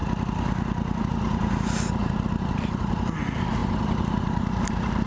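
Sport-bike engines running at low revs in slow traffic: the rider's own 2012 Triumph Daytona 675 inline-three with a Yamaha R1 alongside. A steady, even engine note with no hard revving.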